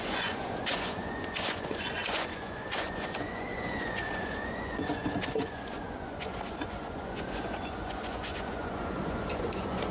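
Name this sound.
climbing gear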